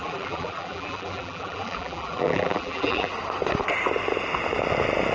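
Steady wash of noise from the boat and sea, then from about halfway a run of sharp, irregular crackles and pops with a hiss coming in: lava pouring into the ocean.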